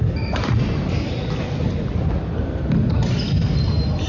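Badminton rally on a wooden gym floor: sharp racket strikes on the shuttlecock a few times, with short squeaks of court shoes and thudding footsteps, echoing in the large hall.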